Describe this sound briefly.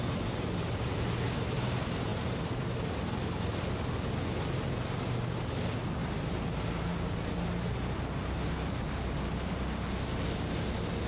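Go-kart engine running continuously at racing speed on a lap, under a steady rush of noise.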